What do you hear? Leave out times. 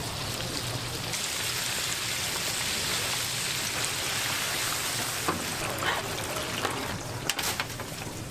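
Battered shrimp deep-frying in a wide tray of hot oil.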